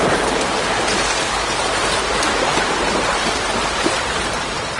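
Steady hiss of rain falling on open water, with a few faint drop splashes, growing fainter toward the end.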